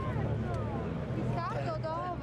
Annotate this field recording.
orchestrals protesting for own rights in front of their theatre, 20/03/2009